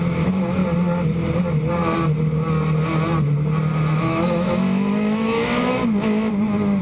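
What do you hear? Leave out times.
Osella PA9/90 sports-prototype racing car's engine at full racing speed, heard from the cockpit.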